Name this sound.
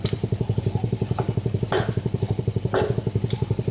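motor hum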